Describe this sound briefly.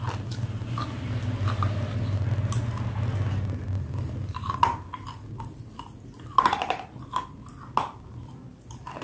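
Biting and chewing dry clay close to the microphone.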